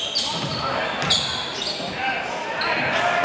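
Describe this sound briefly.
A basketball dribbled and bouncing on a hardwood gym floor in repeated sharp knocks, under a steady babble of players' and spectators' voices, all echoing in a large gymnasium.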